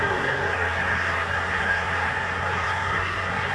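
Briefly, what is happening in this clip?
Universal 530 tractor's diesel engine running steadily under load as it pulls an 11-tine cultivator through dry soil, an even low drone with no change in pitch.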